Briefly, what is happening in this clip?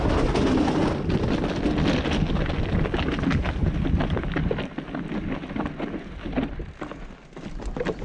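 Mountain bike rolling over loose gravel and rock, tyres crunching and the frame and parts rattling, with many small clicks and knocks.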